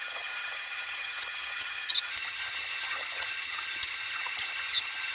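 A few light, sharp clicks of wooden go bars and brace pieces being handled on a go-bar deck during a brace glue-up, over a faint steady electrical hum.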